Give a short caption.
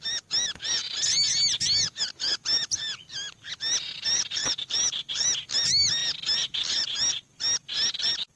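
Bird-lure recording of small birds calling in a noisy mix: a black-naped monarch's distress calls, as of a bird caught in a trap, layered with an olive-backed sunbird's agitated calling and harsh chattering.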